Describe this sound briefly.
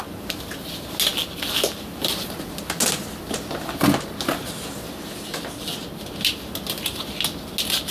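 Handling noise from a small benchtop atmospheric plasma unit and its black rubber torch hose: irregular clicks, taps and rustles as the box is turned over and set down and the hose is moved about.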